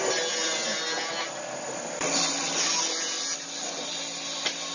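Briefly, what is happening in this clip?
Woodworking machines running in a string of short workshop clips, each with a steady motor hum and the noise of boards being sawn and handled.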